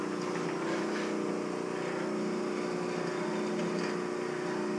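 Craftsman bandsaw converted for metal cutting, running at its slow cutting speed, driven by a 1/3 horsepower electric motor through a gear reduction box and V-belt pulleys: a steady mechanical hum.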